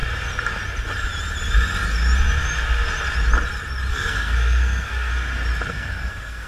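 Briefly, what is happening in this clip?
Rock-crawling Jeep's engine running at low crawling speed as the rig climbs and tilts over boulders, with a continuous, uneven low rumble.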